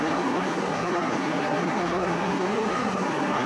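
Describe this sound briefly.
Solidoodle 3 3D printer running a print: a steady whir with a constant hum, and faint high whines from the stepper motors that rise and fall over and over as the print head moves.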